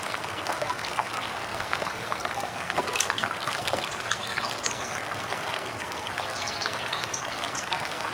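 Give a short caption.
Steady running water like a stream.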